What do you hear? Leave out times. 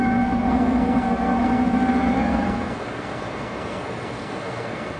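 Tractor running its PTO shaft against a dynamometer under heavy load: a loud whine that climbs slowly in pitch as the test ramps up, over a deep hum.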